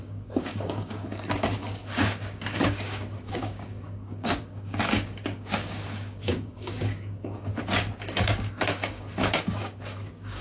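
Irregular light clicks and knocks of vegetables and fingers against a glass jar as small cucumbers are pushed down among packed vegetables, over a steady low hum.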